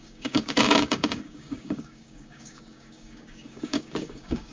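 A short crackling rustle of clicks about a second in, then a few light taps and clicks: a battery-powered siphon pump and its tubing being handled on a plastic tote lid.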